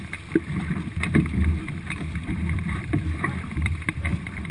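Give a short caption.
Four-person stock canoe paddled hard at race pace.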